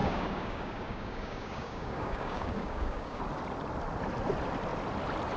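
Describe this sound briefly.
Ocean surf: waves breaking and washing in.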